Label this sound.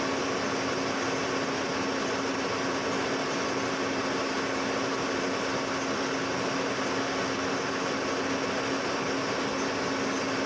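lathe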